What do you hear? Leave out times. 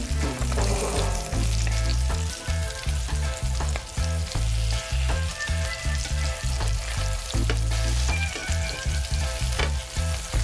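Kahawai fillets sizzling and crackling as they fry in butter in a nonstick pan, with metal tongs clicking against the pan as the pieces are turned.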